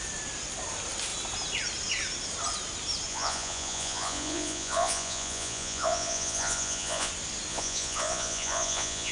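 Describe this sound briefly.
Many short bird chirps and calls from a feeding flock, scattered and overlapping, over a steady high-pitched insect buzz.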